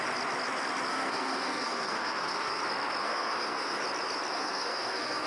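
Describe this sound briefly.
Insects chirring in a steady high-pitched trill with a fast, even pulse, over a constant background hiss.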